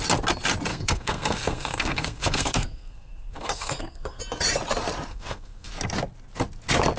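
Quick clicks, clinks and scrapes of hand work on a fibre cement slate roof: a steel slater's ripper being handled and put down, then the broken fibre cement slate being gripped and worked loose against the slates around it after its nails have been cut. There is a short lull about two and a half seconds in.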